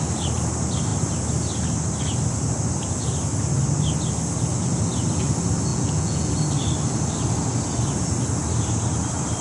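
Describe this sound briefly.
Steady high-pitched drone of insects singing, with short bird chirps in a few brief clusters. Under it runs a low, steady rumble of city traffic.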